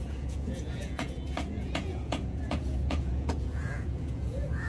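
Large curved knife chopping tuna loin into cubes on a wooden log chopping block: sharp, evenly spaced chops about two to three a second, pausing briefly near the end, over a steady low hum.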